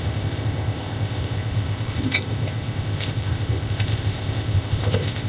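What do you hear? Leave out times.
Prawns sizzling on a hot stovetop grill pan, over a steady low hum.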